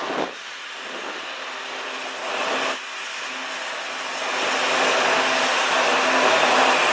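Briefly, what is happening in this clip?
CN freight train passing: steady wheel-on-rail rushing and rumble.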